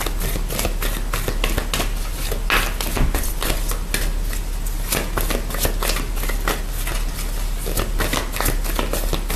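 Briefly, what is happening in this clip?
A deck of large oracle cards being shuffled by hand, one hand to the other: a steady run of soft, rapid card flicks and slaps.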